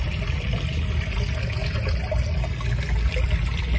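Steady trickle of running water, with a low rumble beneath it.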